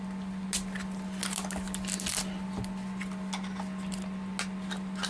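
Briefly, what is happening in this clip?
Small plastic battery-pack case handled in the hands, giving a few sharp plastic clicks and taps.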